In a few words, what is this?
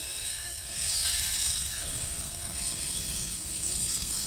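freight train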